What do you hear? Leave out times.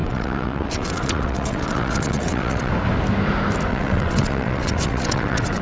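Urban night ambience: a steady low rumble of distant vehicle engines.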